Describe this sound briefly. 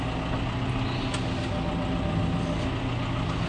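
John Deere tractor's diesel engine running at low revs, its speed rising and falling slightly as the tractor is manoeuvred into position.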